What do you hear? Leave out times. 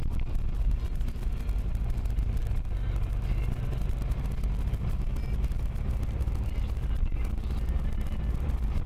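Renault Megane 1.5 dCi four-cylinder turbodiesel and road rumble heard inside the moving car's cabin: a steady low drone, with a few faint clicks now and then.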